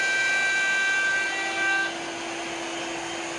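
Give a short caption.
Romaxx WD-1 CNC router machining a maple board.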